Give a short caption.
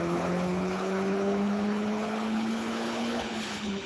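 Turbocharged 2.0-litre four-cylinder engine of a Hyundai Genesis Coupe with a Tomei MX7960 big turbo, making two full-throttle dyno pulls.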